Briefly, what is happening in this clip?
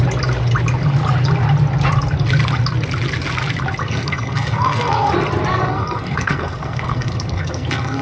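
Water trickling and splashing in a small fish pond, over a steady low hum.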